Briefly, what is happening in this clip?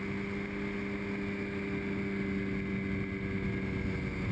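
The engine of a motorized hang-glider trike running in flight.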